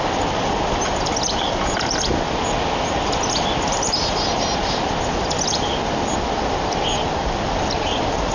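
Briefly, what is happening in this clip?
Chickadees calling: many short, high chirps and call notes on and off, over a steady low background hiss, with a few faint knocks.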